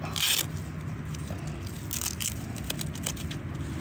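Tourniquet being unpacked and handled: one short tearing rip about half a second in, then a few faint scrapes and clicks as the strap is worked.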